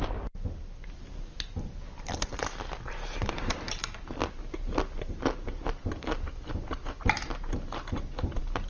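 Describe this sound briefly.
Repeated biting and crunching of the hard blue coating of an ice cream bar on a stick, with chewing between bites: dense, irregular crackles and snaps.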